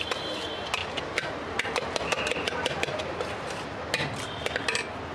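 Bhel puri being mixed in a stainless steel bowl: a rapid, irregular run of sharp clicks and clinks against the steel, with a couple of brief high rings.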